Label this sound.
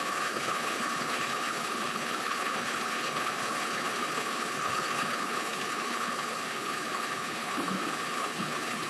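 rice mill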